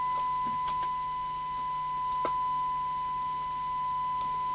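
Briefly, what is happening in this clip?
Steady one-kilohertz test tone from the Amstrad CB901 CB radio's speaker, the receiver demodulating a signal generator's modulated test carrier during S-meter alignment, with a few faint clicks.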